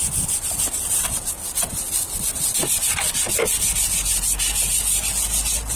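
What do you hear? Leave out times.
Hand brush scrubbing a foam-covered engine bay, in runs of quick rasping strokes with short pauses.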